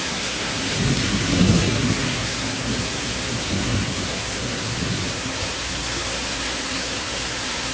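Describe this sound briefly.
Thunderstorm.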